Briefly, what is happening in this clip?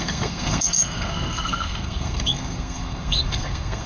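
Small aviary birds, finches and canaries, chirping and calling with short high notes throughout, along with wing flapping.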